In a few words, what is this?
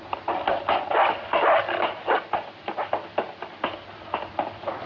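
footsteps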